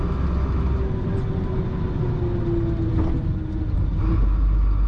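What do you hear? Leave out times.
Chenglong concrete mixer truck's diesel engine droning steadily from inside the cab while driving.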